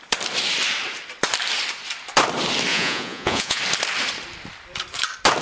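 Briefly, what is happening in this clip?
Rifles firing along a firing line at an uneven pace, several shooters at once, about a dozen sharp shots in all, each trailed by a ringing echo.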